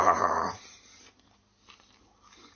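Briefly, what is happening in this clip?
Crunching and chewing on a raw broccoli head: bites and chews come at uneven intervals and are mostly faint.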